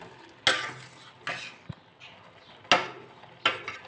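Steel spoon stirring noodles in a stainless-steel pot, clanking against the pot four times with short metallic knocks that ring briefly.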